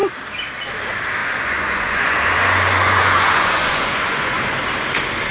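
A vehicle driving past: a steady rush of engine and road noise that swells to its loudest about three seconds in and then fades.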